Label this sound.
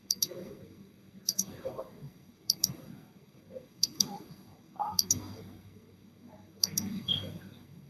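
computer mouse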